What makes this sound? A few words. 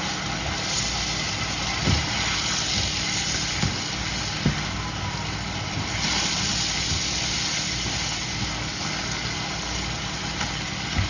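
frying food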